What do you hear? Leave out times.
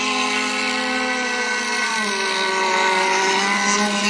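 Engines of radio-controlled racing boats running at speed, several at once. Their pitch keeps rising and falling as the boats pass and turn.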